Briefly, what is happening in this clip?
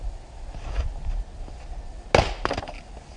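Axe chopping firewood on a chopping block.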